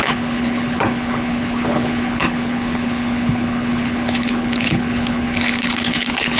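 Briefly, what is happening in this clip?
Trading cards and their plastic pack wrappers being handled.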